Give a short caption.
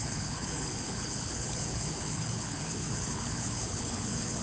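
Outdoor ambience.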